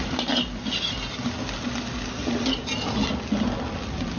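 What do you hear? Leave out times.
Perforated metal skimmer scraping and knocking against a steel wok as fried chicken pieces are scooped out, with hot oil sizzling underneath.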